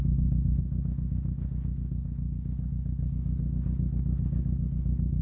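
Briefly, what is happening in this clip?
Ford Focus ST's turbocharged 2.0-litre EcoBoost four-cylinder idling steadily, heard at its twin centre exhaust tips. The engine has low compression in cylinder 1 from a damaged ring land.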